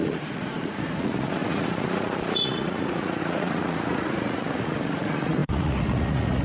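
Road traffic crossing a railway level crossing: motorcycles and a car with people's voices, and a brief high-pitched sound about two seconds in. After a sudden cut about five seconds in, a steady low wind rumble on the microphone.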